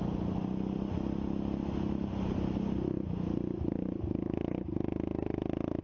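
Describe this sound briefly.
Off-road vehicle's engine running while riding through soft sand.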